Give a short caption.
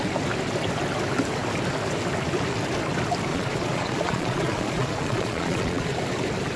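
Shallow mountain stream running steadily over rocks, spilling in small cascades over a low rock ledge: a continuous splashing and burbling.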